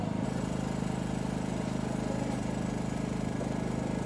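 An engine idling steadily with a low, even hum. Its tone thickens slightly about half a second in.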